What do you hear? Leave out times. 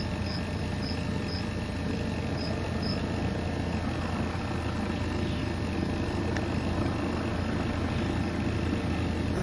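A steady engine-like hum, with insects chirping over it in runs of short, regular high chirps that stop and start again.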